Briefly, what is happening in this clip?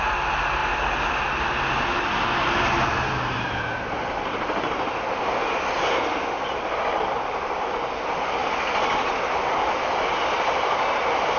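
Freight trains passing close at speed: a Class 66 diesel locomotive heads loaded coal hopper wagons past, their wheels rumbling and clattering over the rails.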